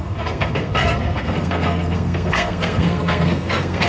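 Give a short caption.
Caterpillar 345CL hydraulic excavator's diesel engine running steadily, with a run of clicks and rattles while the boom and stick are raised.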